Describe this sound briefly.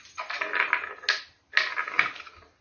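Wooden balls rolling and clattering round the tiers of a wooden cat track toy as kittens bat at them, in two rattling runs with a few sharp clicks after.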